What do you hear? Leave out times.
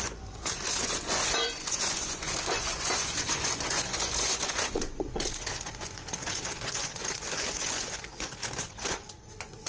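Thin plastic parts bag crinkling and rustling as it is handled and opened, in dense crackly bursts with brief pauses, plus a light metallic clink or two.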